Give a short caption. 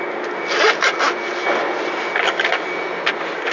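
Steady mechanical drone aboard the car ferry Kuniga, with a thin high whine held throughout. Irregular clicks, knocks and scrapes break in over it.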